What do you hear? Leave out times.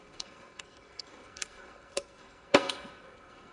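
Scattered sharp ticks and creaks from the sheet metal of a big tin shed.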